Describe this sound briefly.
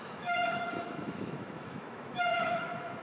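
Horn of an approaching CRRC Sifang diesel-electric multiple unit sounding four short blasts, the first and last lower in pitch than the two in between.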